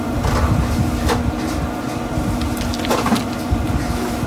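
Light clicks and taps of meat skewers being set down on a pellet grill's metal grate, a few times, over the steady hum of the running grill's fan.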